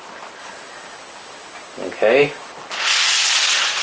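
A sheet of aluminum foil crinkling as it is handled, starting about three seconds in.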